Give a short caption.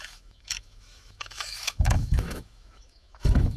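Irregular knocks and clatter of hands at work on a wooden worktable: an air hose coupled to a pneumatic brad nailer, the nailer set down, and OSB drawer panels set in place.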